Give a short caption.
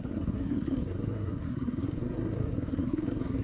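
KTM 690 single-cylinder dual-sport motorcycle running off-road, its engine note rising and falling with the throttle.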